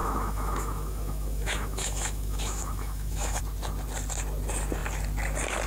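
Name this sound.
ribbon handling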